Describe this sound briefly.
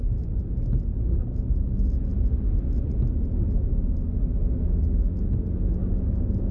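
Car driving at speed, heard from inside the cabin: a steady low rumble of engine and tyres on the road, with light, scattered ticking over it.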